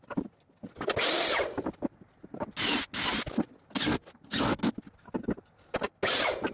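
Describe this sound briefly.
Cordless drill driving screws into wooden boards in a string of short bursts, with knocks and scrapes of wood being handled between them.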